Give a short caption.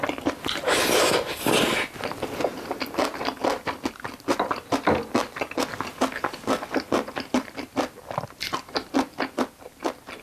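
Close-miked chewing of a mouthful of cream kimchi fried rice, with many small wet mouth clicks and crunches.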